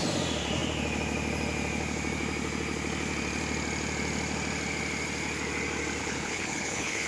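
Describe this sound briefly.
Cummins ISL 8.9-litre six-cylinder diesel running at idle, steady and even.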